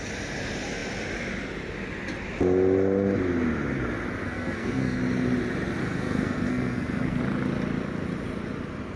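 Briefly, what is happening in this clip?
Road traffic: vehicle engines passing and fading along a seafront road.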